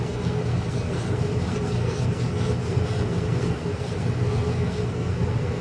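A steady low mechanical hum with a faint higher tone above it, even throughout.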